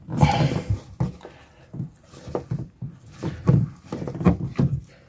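Gloved hands gripping and twisting a spin-on diesel fuel filter canister to unscrew it from its head: faint, irregular rubbing and handling noises of glove on metal.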